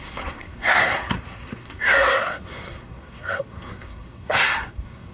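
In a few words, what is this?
breathing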